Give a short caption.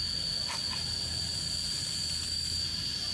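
Insects droning outdoors as one steady high, unbroken tone, over a low uneven rumble.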